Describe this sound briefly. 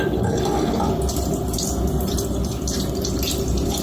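Bathroom tap running steadily into a sink, with small splashes and drips.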